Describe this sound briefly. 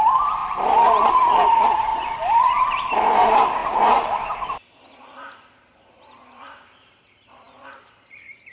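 Great hornbills calling.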